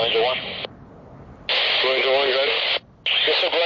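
Air-band radio voice transmissions through a scanner with a hiss behind them, in three short bursts. The hiss and voice cut off sharply about a second in and again briefly about three seconds in, as each transmission ends.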